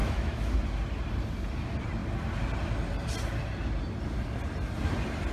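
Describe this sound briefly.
Long freight train of autorack cars rolling past: a steady rumble of steel wheels on the rails.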